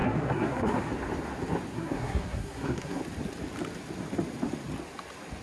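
Thunder: a sudden loud crack just after the start, then a crackling rumble that carries on for several seconds and swells again briefly near the end.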